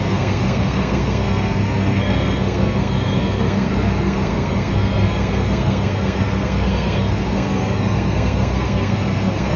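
Fire trucks' diesel engines running steadily: a continuous low drone over a broad rush of noise, with a few faint short high beeps in the middle.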